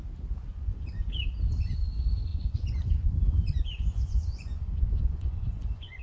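Red-winged blackbirds calling: several short, downward-sliding whistled calls and one held high note, over a low rumble of wind and handling on the microphone.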